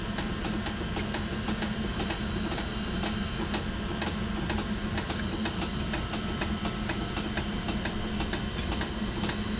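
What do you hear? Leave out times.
Steady machinery hum of a plant room with chillers running, with a rapid, even ticking all through it.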